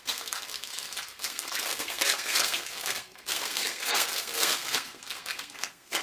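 Clear plastic wrapping crinkling and rustling as an umbrella is pulled out of it, irregular and on and off, loudest in the middle.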